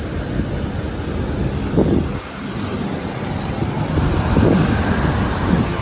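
Low rumble of road traffic mixed with wind buffeting the phone microphone, swelling several times, with a faint thin high whine for a second or so early on.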